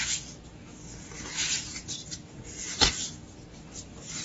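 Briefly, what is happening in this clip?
Magic: The Gathering cards sliding against each other as they are flipped one at a time through a pack.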